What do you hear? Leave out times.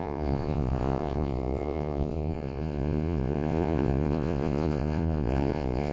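Skateboard wheels rolling steadily over rough asphalt, a continuous low rumble, with wind buffeting the microphone.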